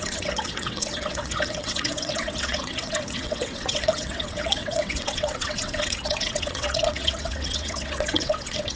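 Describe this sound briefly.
Steady trickling and bubbling of aquarium water, with a fine crackle of small splashes and drips that holds constant.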